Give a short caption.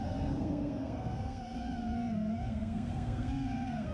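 FPV racing quadcopter's brushless motors and propellers whining, heard close up from the camera on the drone.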